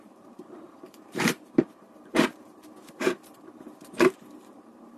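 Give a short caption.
Blue painter's tape being pulled off the roll and pressed onto a plastic container, heard as about seven short, separate rips.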